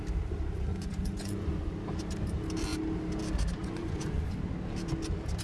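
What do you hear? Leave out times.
Jeep engine running steadily, heard from inside the cab as it drives along a snowy trail, with frequent light rattles and clicks from loose parts and items in the cabin.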